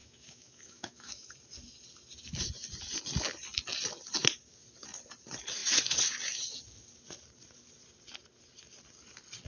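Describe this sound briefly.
Disposable exam gloves being pulled on close to the microphone: faint scattered crinkles and snaps.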